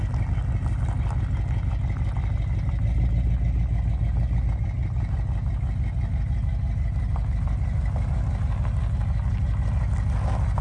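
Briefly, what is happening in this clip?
1969 Dodge Dart's engine running steadily at a low idle as the car comes off the trailer.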